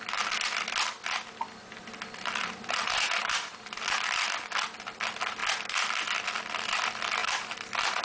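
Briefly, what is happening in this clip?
A 3x3 Rubik's cube being turned fast by hand.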